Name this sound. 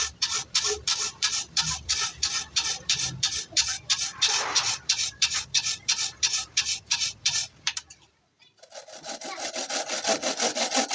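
saw file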